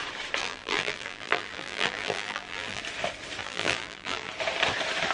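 Packaging crinkling and rustling as a wrapped champagne glass is unwrapped by hand, with irregular small crackles and clicks.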